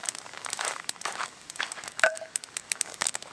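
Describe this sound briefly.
Wood fire crackling in a steel fire bowl as split softwood sticks catch over the kindling.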